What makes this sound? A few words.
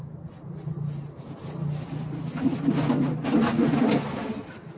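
footsteps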